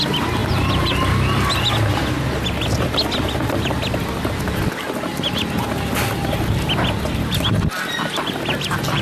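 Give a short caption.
A flock of ducklings peeping continually in short, high calls as they feed.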